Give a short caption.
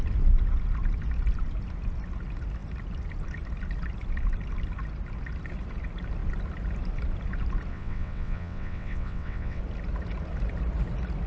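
Small forest stream trickling steadily over stones.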